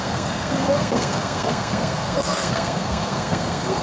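A steady night-time background hiss, with faint voices in snatches and a few short clicks and rustles. The loudest rustle comes about two and a half seconds in.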